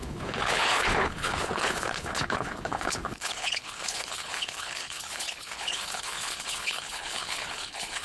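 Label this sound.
coffee grinder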